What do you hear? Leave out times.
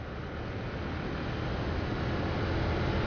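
Royal Enfield Continental GT 650's 648 cc parallel-twin engine running loud and steady under way.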